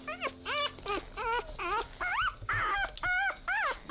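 Newborn Weimaraner puppies crying: a quick run of short, high squeaky whimpers, each rising and falling in pitch, about three a second.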